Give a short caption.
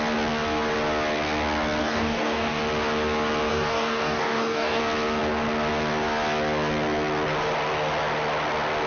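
Coaxial rotors of the Mars Helicopter engineering development model spinning in a thin, Mars-like atmosphere inside a test chamber: a steady pitched buzz over a hiss.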